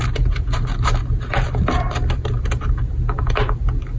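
Fingernails clicking and tapping on paper as a sticker is peeled and pressed onto a planner page: light, scattered clicks, with two sharper taps, one about one and a half seconds in and one near the end.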